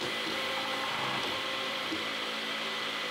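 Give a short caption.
MINI Cooper R56 fuel system priming at key-on with the engine off: the electric fuel pump runs with a steady whirring hum, pressurizing the fuel lines before the first start.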